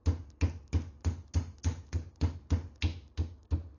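Wooden meat mallet pounding raw chicken breast on a wooden cutting board: a steady run of dull thuds, about three to four a second, flattening the thick meat so it cooks tender.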